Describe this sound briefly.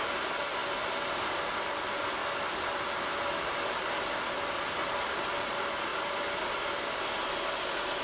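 A cooling fan runs with a loud, steady rush while 12 V DC flows through the breaker at 14 to 18 amps.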